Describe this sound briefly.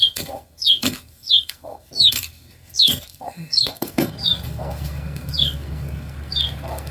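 Hand cleaver chopping chicken offal on a wooden block.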